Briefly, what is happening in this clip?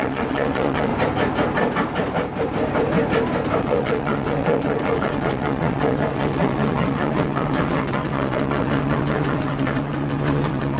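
Small jaw crusher running and crushing stone: a steady low hum from its drive under a dense, continuous rattle and clatter of rock being broken and falling through the jaws.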